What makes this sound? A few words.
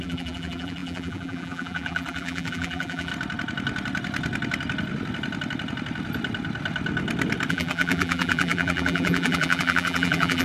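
tractor engine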